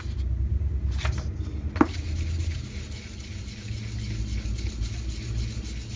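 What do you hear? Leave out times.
A hand baren rubbed in circles over the back of a sheet of paper on an inked plexiglass plate: a soft, continuous rubbing with a couple of light knocks early.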